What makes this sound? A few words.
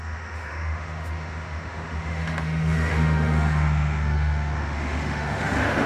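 car engine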